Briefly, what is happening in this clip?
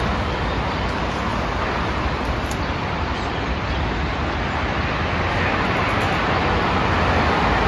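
Steady road traffic noise, an even roar of passing cars that does not let up.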